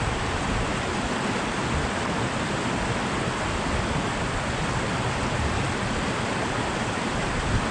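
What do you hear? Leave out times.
Rain-swollen beck rushing steadily over rocks, an even, unbroken noise of fast-flowing water.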